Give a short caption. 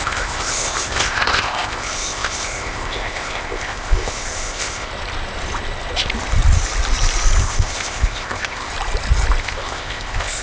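Small waves lapping and trickling among shoreline rocks, a steady watery hiss.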